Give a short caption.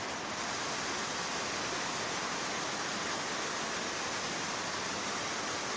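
Floodwater rushing in a fast, deep torrent down a street, a loud steady wash of water noise with no letup.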